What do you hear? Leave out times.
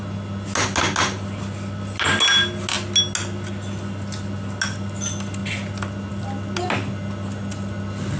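Metal spoon clinking and scraping against glass bowls as chopped chocolate is scooped into hot milk for ganache. Scattered clusters of sharp, ringing clinks come with quiet gaps between them, over a steady low hum.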